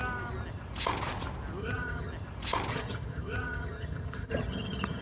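Tennis ball struck with rackets in a rally on a hard court: three sharp hits, evenly spaced a little under two seconds apart, the first right at the start.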